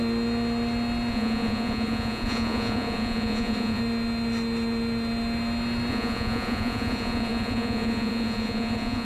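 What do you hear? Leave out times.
Electric motor and propeller of a HobbyZone Champ RC airplane humming steadily, heard from a camera mounted on the plane.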